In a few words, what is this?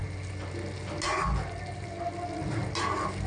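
stirring utensil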